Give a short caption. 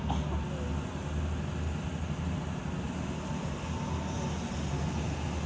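Hitachi hydraulic excavator's diesel engine running steadily under load as the machine lifts and swings a full bucket of soil.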